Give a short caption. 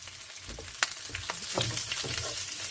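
Scallions sizzling in hot oil in a nonstick wok while a wooden spatula stirs and scrapes them, with a steady frying hiss and occasional sharp taps of the utensils on the pan.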